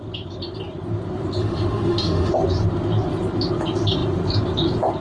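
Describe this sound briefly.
Tofu deep-frying in hot oil in a wok.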